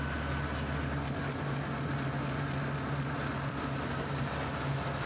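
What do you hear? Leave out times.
Mobile crane's diesel engine droning steadily with road and wind noise, heard from inside the cab while driving at highway speed.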